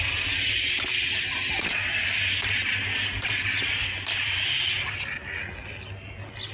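White plastic pipes used as swords clacking together, six sharp knocks about a second apart, over a steady outdoor hiss that fades about five seconds in.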